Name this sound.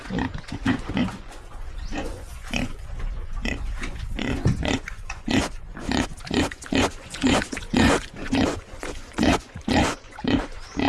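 pig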